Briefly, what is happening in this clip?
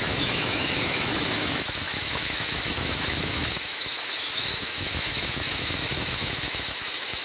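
Heavy rain falling steadily, a dense hiss of drops on leaves and ground.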